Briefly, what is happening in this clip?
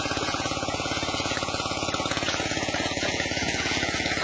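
A small engine running steadily with a fast, even chugging beat that does not change.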